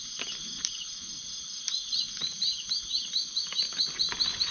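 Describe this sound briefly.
Night-time forest chorus.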